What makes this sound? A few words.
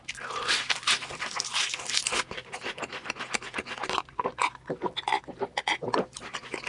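person eating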